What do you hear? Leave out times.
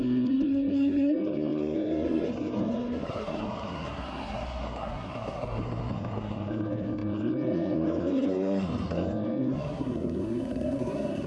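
Dirt bike engine being ridden on soft beach sand, its revs rising and falling repeatedly as the throttle is opened and eased off.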